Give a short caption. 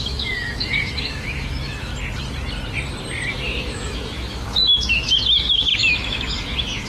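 Songbirds singing faintly.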